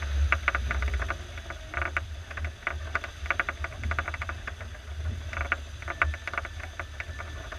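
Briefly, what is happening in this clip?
Engine of a 1987 Suzuki SJ413 off-roader running at low revs as it crawls over rough, muddy ground, with frequent knocks and rattles from the body and suspension.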